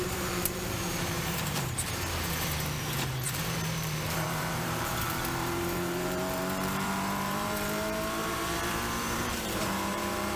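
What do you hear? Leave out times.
Triumph Spitfire race car's four-cylinder engine at full racing load, heard on board: the revs climb and drop sharply at each upshift, several times over.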